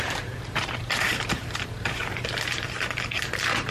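Thin plastic bags crinkling irregularly as bagged hair bows are handled, with the sharpest crackles at the start and about a second in.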